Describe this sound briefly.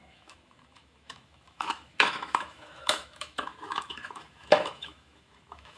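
Irregular clicks and knocks of a plastic computer-speaker housing and its circuit board being handled as the board is worked loose.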